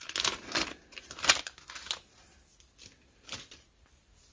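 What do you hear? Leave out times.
Foil wrapper of a 1994 Score baseball card pack being torn open and crinkled.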